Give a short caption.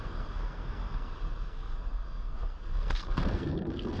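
Wind buffeting an action camera's microphone over the wash and slap of seawater around a stand-up paddleboard, with a few sharp splashes.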